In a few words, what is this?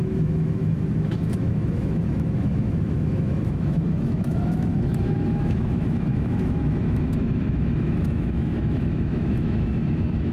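jet engine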